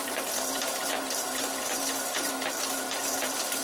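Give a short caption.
Lathe running with the spindle turning as a hardstone is held against its steel bearing journal to polish it: a steady pulsing hum with a scraping hiss and many small ticks.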